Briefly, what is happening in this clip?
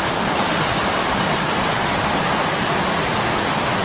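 Steady rushing of a small mountain stream.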